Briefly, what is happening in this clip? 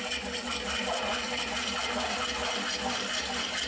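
Gouge cutting into a large spinning wooden bowl blank on a Oneway 2436 lathe: a steady cutting noise over the lathe's running hum.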